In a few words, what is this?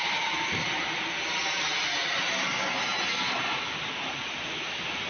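TIG welding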